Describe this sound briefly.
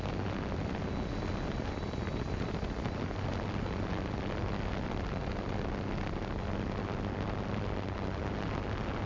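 Steady whir of a quadcopter drone's motors and propellers, with wind rushing over the microphone.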